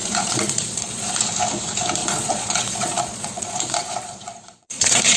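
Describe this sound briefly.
Mustard seeds, cumin and ajwain sizzling and crackling in hot oil in a kadhai, with scattered small pops as they are stirred with a wooden spatula. This is the tempering at the stage where the whole spices have spluttered.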